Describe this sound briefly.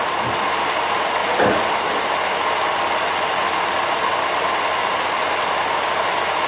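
Film projector running.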